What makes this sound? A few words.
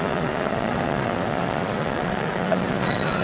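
car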